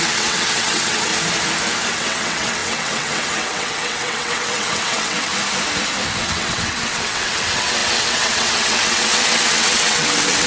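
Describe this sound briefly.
Model electric train running around its track, giving a steady running noise with no sharp events.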